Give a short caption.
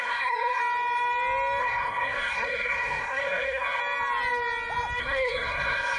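Two-stroke control-line combat model engines screaming at full throttle.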